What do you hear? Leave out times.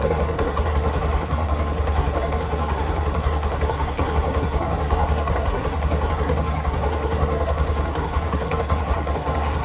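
Motorcycle engine idling steadily, a rapid even pulsing with a strong low hum that holds unchanged throughout.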